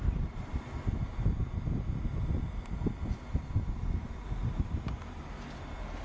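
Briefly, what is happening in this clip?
Homemade CNC mill running: a steady whine of several held tones from its spindle and stepper motors as an insert face cutter mills a T-slot nut.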